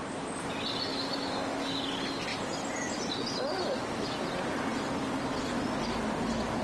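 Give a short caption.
Small songbirds chirping and singing on and off in the background, faint, with a steady low hum underneath.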